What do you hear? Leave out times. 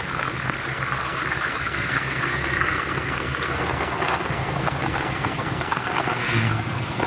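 Motorcycle riding along a wet road: a steady engine note under wind and road noise, the engine pitch shifting a few times with speed.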